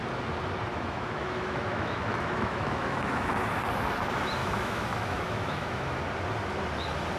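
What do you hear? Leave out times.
Road traffic at a signalled intersection: cars and pickup trucks driving by with a steady rumble of engines and tyres.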